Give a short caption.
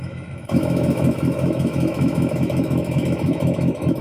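Diesel engine of a Takeuchi mini excavator, stuck in deep pond mud, running steadily.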